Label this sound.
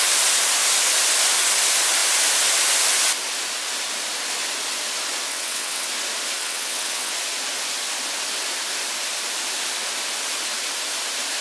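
noise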